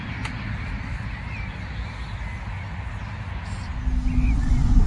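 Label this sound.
bird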